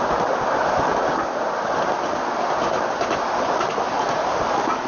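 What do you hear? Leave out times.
Ride-on miniature train on 7.5-inch gauge track rolling steadily along, heard from aboard a riding car: a continuous rumble of small steel wheels on the rails with a constant patter of clicks and clatter.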